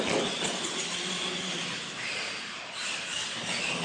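Electric motors of R/C monster trucks whining at full throttle during a drag race, the high whine dipping in pitch about two seconds in and climbing again near the end.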